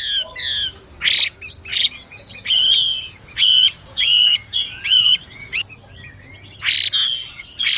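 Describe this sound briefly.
Chinese hwamei calling in quick bursts of harsh, rasping notes mixed with short whistled phrases, with brief pauses between bursts. This is the female hwamei's 'xùy' call, used to stir caged male hwamei into singing.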